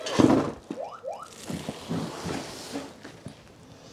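Handling noises from a padded teleprompter carry case and its metal bracket: a louder rustle near the start, two short rising squeaks about a second in, then scattered light clicks and rustles.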